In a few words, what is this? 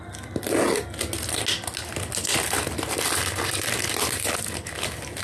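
plastic wrap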